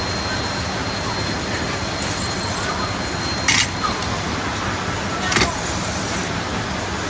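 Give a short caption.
Steady hum of machinery and hall background noise, with a handful of short sharp clicks and knocks scattered through it.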